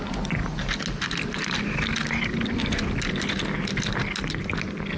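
Two cats eating dry kibble from plastic bowls: quick, irregular crunching and clicking, several crunches a second.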